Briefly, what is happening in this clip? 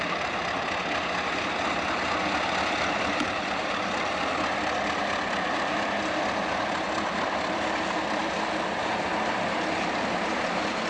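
Trona Railway Baldwin diesel locomotives running past with a train of covered hoppers: steady engine rumble mixed with wheel and rail noise.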